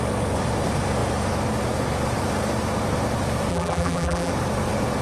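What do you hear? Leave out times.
A boat's inboard engine running steadily at cruising speed, a constant drone, with the rush of water and wind over a moving hull beneath it.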